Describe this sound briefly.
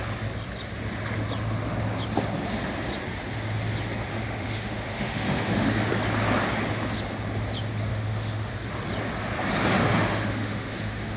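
Small sea waves washing onto the beach.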